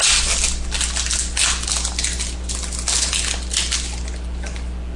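Clear plastic wrapper of a football trading-card pack being torn open and crinkled by hand. The sharpest rip comes just after the start, followed by a few seconds of scattered crinkling.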